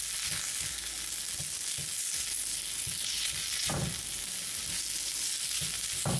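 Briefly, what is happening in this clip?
Sliced sausage and diced green peppers sizzling steadily in a hot cast iron skillet while being stirred with a silicone spatula, with a few short knocks as the spatula moves them around the pan.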